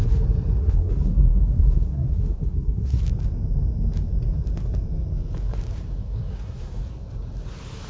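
Low road and engine rumble inside a moving car's cabin, growing quieter over the second half.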